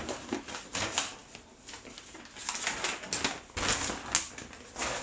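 Large paper plan sheets rustling and crinkling as they are unfolded and flipped over by hand, in short irregular rustles with a quieter stretch about one and a half seconds in.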